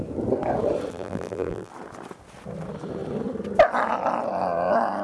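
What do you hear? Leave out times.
Wolves snarling and growling in a dominance interaction, one wolf pinning another. It comes in loud bursts.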